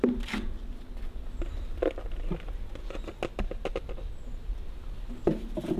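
Fish being handled in a vendor's cart box and passed into a plastic basin: scattered light taps and knocks, with a quick run of clicks about two to three and a half seconds in, over a steady low rumble.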